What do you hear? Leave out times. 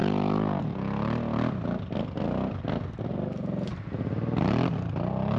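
Ski-Doo Expedition snowmobile with a 900 engine, heard from on the sled as it rides through deep snow, the engine revving up and falling back several times, with scattered knocks and scraping.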